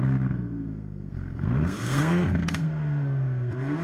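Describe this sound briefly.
Hyundai i30N Fastback's 2.0-litre turbocharged four-cylinder being revved while stationary, heard at the exhaust.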